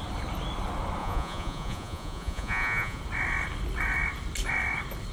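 A crow cawing four times in an even series, starting about two and a half seconds in, faint over low background hum.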